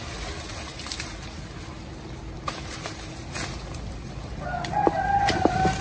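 A rooster crowing once: one long, held call starting about three-quarters of the way in, the loudest sound here. A few light clicks and snaps come before and under it.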